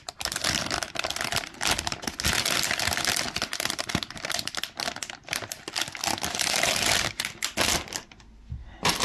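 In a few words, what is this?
plastic bag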